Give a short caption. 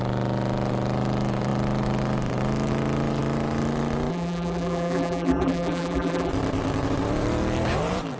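Twin-turbo LS V8 of a Buick Skylark drag car running at low, steady revs.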